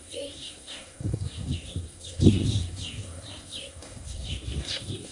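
Small birds chirping over and over, short downward-sweeping chirps, with a dove cooing faintly. A dull thump about two seconds in, among low rustling.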